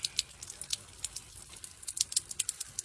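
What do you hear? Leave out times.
Wood fire crackling: sharp, irregular pops and snaps over a low, steady rumble.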